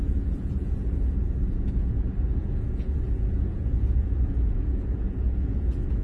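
Steady low rumble of a car driving along a narrow road, engine and tyre noise heard from inside the cabin.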